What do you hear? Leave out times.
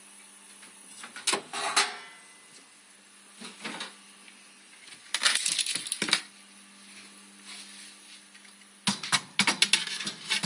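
Clattering and knocking of a metal baking tray and oven being handled.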